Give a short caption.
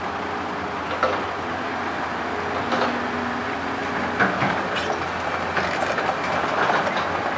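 Cat 320D hydraulic excavator working: its diesel engine runs steadily under load while the bucket digs and dumps earth, with several sharp metallic clanks from the bucket and linkage.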